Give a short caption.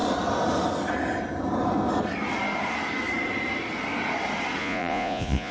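Gas cutting torch burning through the steel shell of a scooter muffler.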